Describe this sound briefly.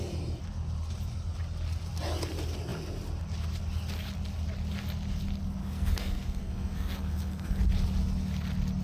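A cobra hissing in long breaths.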